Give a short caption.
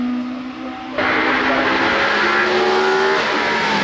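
Race car engines at hard throttle on a hillclimb, several cars in turn, each engine's pitch climbing and dropping again and again. The sound changes abruptly a few times as one car's run gives way to the next.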